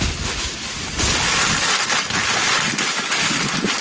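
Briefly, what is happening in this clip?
Aluminium foil crinkling as it is pressed and folded around a whole pumpkin.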